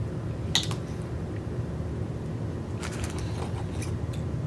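Light clicks and scrapes of a plastic fork picking at an oyster in its shell, over a steady low room hum. A single sharp click comes just under a second in, and a short run of clicks about three seconds in.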